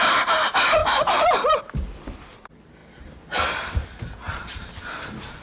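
A woman panting hard and gasping in fright, quick loud breaths with a few short whimpers, for about two seconds. Then it goes quieter, with another heavy breath near the middle and a couple of low thuds.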